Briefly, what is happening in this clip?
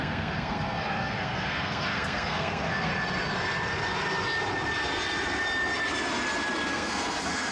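Jet engines of a FedEx twin-engine freighter on final approach with its landing gear down.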